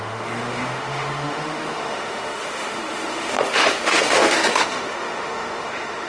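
A bicycle and its rider crashing onto tarmac: a sharp knock about three and a half seconds in, then about a second of clattering and scraping as the bike goes down on the road. A steady low background hum runs underneath.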